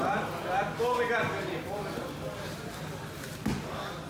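Men's voices calling out, then one sharp slap on the grappling mat near the end.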